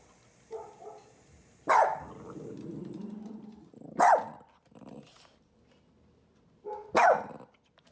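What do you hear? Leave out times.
A dog barking in single sharp barks, about ten spread through the stretch.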